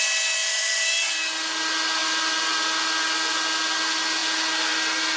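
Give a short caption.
Electric power tool motor running steadily at speed.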